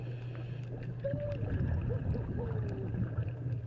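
Underwater sound picked up through a GoPro housing: a steady low hum with gurgling from a scuba diver's exhaled bubbles. A few short squeaky tones rise and fall in the middle.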